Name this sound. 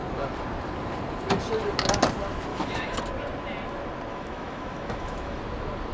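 ambience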